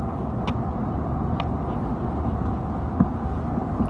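Steady hum of city traffic, with a few faint clicks and one short low knock near the end.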